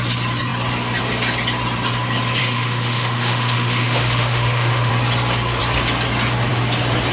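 Aquarium equipment running: a steady low hum with water trickling and dripping.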